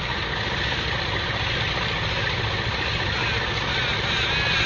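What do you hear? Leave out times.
Diesel locomotives of an approaching train running with a steady low rumble, while a crow caws again and again.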